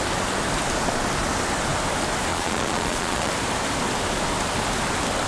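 A small mountain creek rushing over rocks in small cascades of white water: a steady, loud rush of water.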